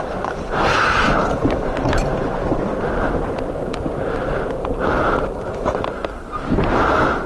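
A rider breathing hard inside his helmet: three or four loud, breathy exhales close to the microphone, over a faint low steady rumble.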